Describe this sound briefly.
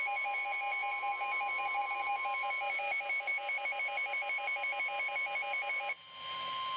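NOAA Weather Radio receiver going off for a severe thunderstorm warning.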